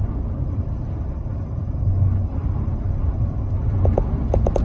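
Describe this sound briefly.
Steady low rumble of a car driving, heard from inside the cabin.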